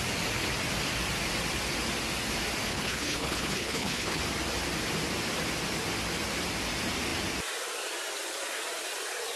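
Waterfall's steady roar of falling water. About seven and a half seconds in, the low rumble drops away and leaves a thinner hiss.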